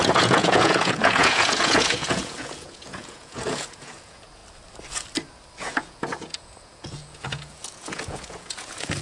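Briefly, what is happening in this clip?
Hammer knocking and chipping cured mortar out of the grid on the underside of a plastic shower base: a run of irregular sharp knocks and cracks.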